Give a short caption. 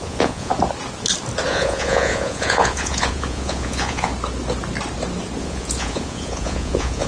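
Close-up mouth sounds of eating instant carbonara noodles: wet chewing and slurping, with scattered sharp clicks as the fork hits the bowl.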